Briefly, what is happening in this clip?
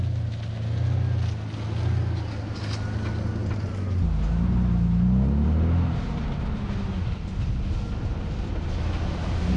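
Toyota 80 Series LandCruiser four-wheel drive grinding slowly along a rough bush track, its engine note rising and falling with the throttle, with scattered knocks and rattles.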